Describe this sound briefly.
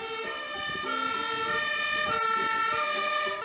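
Fire engine's two-tone siren sounding continuously, its notes stepping back and forth between a high and a low pitch.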